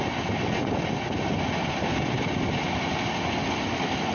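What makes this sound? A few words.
combine harvester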